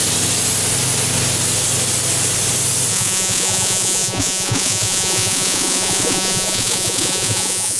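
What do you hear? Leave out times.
Compressed-air gravity-feed paint spray gun hissing steadily as it sprays paint onto a motorcycle frame, over a steady low machine hum.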